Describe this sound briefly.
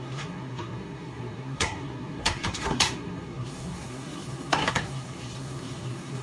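Cookware being handled in a kitchen: sharp knocks and clinks of pots and utensils.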